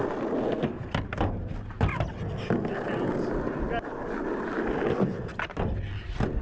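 Skateboard wheels rolling over rough concrete with a steady grinding rumble, broken by frequent sharp clacks as the board rides over cracks and the deck knocks.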